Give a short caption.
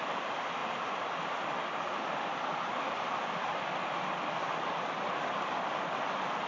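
Shallow rocky stream rushing over stones and small cascades: a steady, even rush of water.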